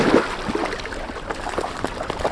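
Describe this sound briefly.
Golden retrievers splashing through a shallow, fast-flowing stream, with the rush of the current.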